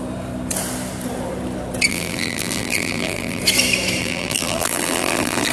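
Badminton rally in a large indoor hall: from about two seconds in, a quick run of sharp racket hits on the shuttlecock and footwork on the court, with the loudest burst of hits about five seconds in. A steady low hum underlies it.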